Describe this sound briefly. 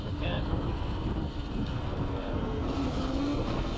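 Cake Kalk& electric motorcycle on the move: its electric drivetrain gives a pitched whine that rises and falls with speed over a steady rush of riding noise.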